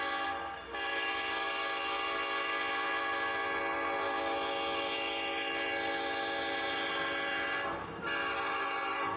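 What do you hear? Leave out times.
Train air horn blowing long blasts as the Iowa Pacific 515 approaches a grade crossing, its chord dropping in pitch as the locomotive passes. The steady rumble and wheel clatter of the passing train follows.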